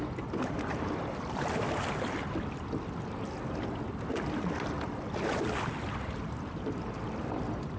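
Sculling boat being rowed slowly: a swell of rushing water with each stroke, twice about four seconds apart, and short knocks from the oars turning in their gates.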